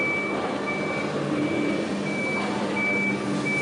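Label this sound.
reversing alarm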